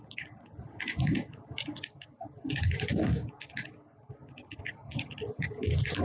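Clattering and rumbling inside a moving vehicle, most likely a rail car: irregular loud bursts of rattling over a low rumble, about a second, three and six seconds in, with lighter clatter between.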